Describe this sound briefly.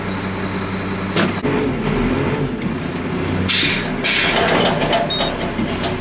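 Front-loading garbage truck's diesel engine running, heard from inside the cab.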